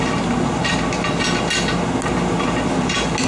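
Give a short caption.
Small metal hardware being fitted onto a sliding shower door's metal support bar.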